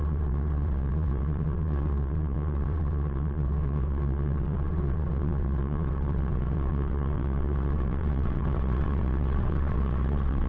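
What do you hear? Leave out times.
Motorcycle engine running steadily under way.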